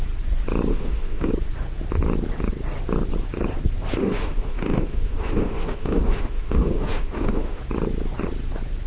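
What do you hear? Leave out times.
Domestic cat purring loudly and steadily in a pulsing rhythm while its head is massaged.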